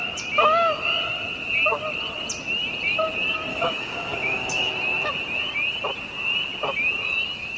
Canada Geese come out of the dark to fly over our heads and into the lake. You can hear the trout jumping and the winnowing of the Snipe overhead. Location, Gareloach Lake, Pictou Co.